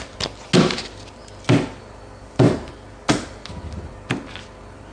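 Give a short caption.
A deck of tarot cards being shuffled by hand: a quick run of light slaps and flicks of card against card.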